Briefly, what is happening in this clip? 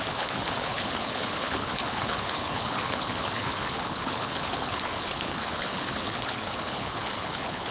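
Light rain falling on the water and moored boats: a steady soft hiss with scattered sharp drop ticks.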